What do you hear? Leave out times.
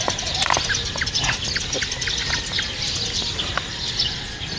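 Outdoor rural ambience: a dense scatter of small clicks and ticks, three of them louder.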